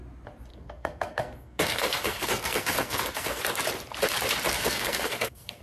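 A few scattered clicks and taps as protein powder is scooped, then a plastic protein shaker bottle shaken hard for about four seconds: a fast, dense rattle that stops suddenly.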